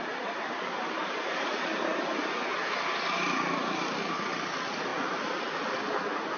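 Steady rushing outdoor background noise, with a few faint high tones about halfway through.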